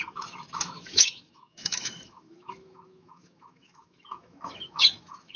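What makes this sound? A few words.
budgerigar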